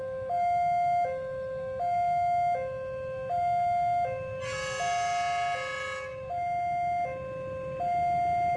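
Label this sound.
level crossing alarm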